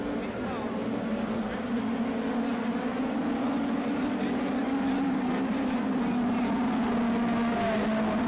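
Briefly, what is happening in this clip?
A pack of winged minisprint race cars running flat out around a dirt oval, many engines overlapping in a continuous, wavering drone that swells and fades as the field passes.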